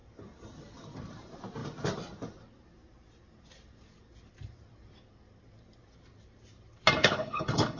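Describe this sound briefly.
Metal cookware moved about on a gas stove's grates.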